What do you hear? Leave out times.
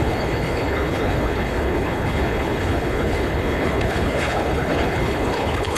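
Creek water running steadily over a rocky riffle.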